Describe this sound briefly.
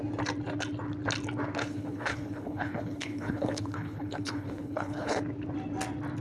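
Close-miked eating of mutton curry with rice and dal by hand: wet chewing and lip-smacking with frequent sharp clicks and crunches as pieces of mutton are bitten. A steady low hum runs underneath.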